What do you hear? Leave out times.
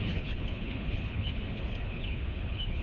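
Steady outdoor rumble and hiss.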